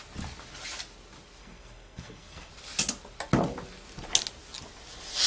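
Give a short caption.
Fusible interfacing rustling as it is laid over cut fabric collar pieces and smoothed by hand.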